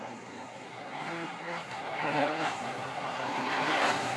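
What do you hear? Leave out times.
Renault Clio R3T rally car with its turbocharged four-cylinder engine driven hard past on a stage, the engine note climbing and dropping through gear changes.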